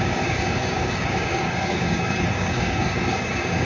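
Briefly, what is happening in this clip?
A steady mechanical hum: an even rumble with several constant tones layered over it, not changing in level.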